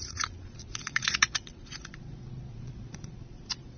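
Short crackles and tearing as the adhesive pull tab along the bottom of a Xiaomi Redmi 9T's battery is peeled up by hand, most of them in the first two seconds and one more near the end.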